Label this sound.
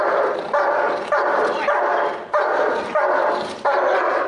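dog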